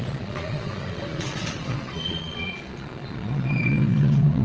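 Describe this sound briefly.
Interior of a Mercedes-Benz Conecto O345G articulated bus under way.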